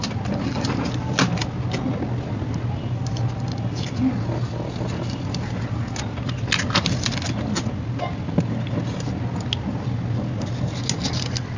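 Clear adhesive tape being peeled off the edges of a painting on paper: scattered crackles of the tape pulling away, with a sharp snap about a second in, a run of crackles about halfway through, and another snap near the end.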